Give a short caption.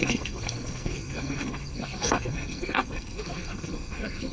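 Large knife chopping raw chicken pieces on a chopping block.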